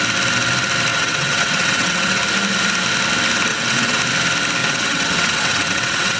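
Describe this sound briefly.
Tormach PCNC 1100 spindle running with the Duality Lathe attachment while a turning tool makes a pass along a metal part, a steady machine whine with fixed high tones.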